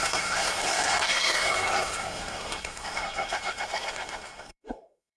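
A flock of racing pigeons cooing in a loft, many overlapping coos over a rustling background, fading out near the end.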